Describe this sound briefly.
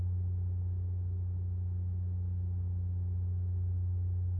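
Bombardier DHC-8-Q400 turboprop in cruise, heard inside the cabin from a forward window seat: a loud, steady low drone from the propellers with a fainter overtone an octave above, over an even rush of airflow.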